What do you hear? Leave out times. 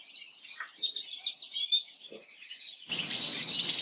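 Many small aviary finches, goldfinches among them, chirping and twittering without a break in a dense chorus of high calls.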